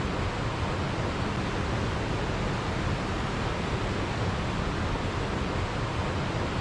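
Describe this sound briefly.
Steady rush of a waterfall pouring into a pool, even and unbroken.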